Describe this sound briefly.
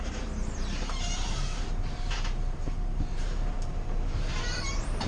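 Bus engine idling, heard from the driver's cab, with scattered clicks and rattles from the cab fittings.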